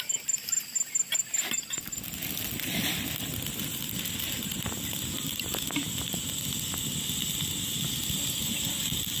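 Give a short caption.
Fish curry in coconut milk boiling in a wide wok over a wood fire: a dense crackling, bubbling sound with occasional sharp pops from the burning wood.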